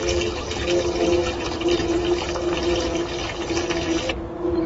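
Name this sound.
hose water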